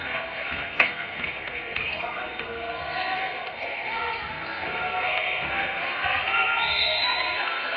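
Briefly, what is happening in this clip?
A basketball bouncing on a hardwood gym floor, with several sharp thuds.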